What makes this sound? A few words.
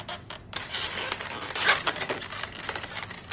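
balloons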